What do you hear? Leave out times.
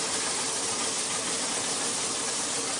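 Rotary glass-bottle washing machine running steadily: water spraying and brush rollers spinning against the bottles, with a faint motor hum underneath.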